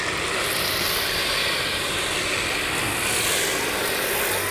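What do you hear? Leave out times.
JPT 1800-watt electric pressure washer running while its foam cannon sprays thick foam onto a car: a steady hiss of spray over the machine's steady running sound.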